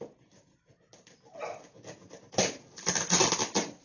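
White plastic packaging wrap crinkling and tearing as a parcel is ripped open by hand, rising to a loud, rapid crackling in the second half.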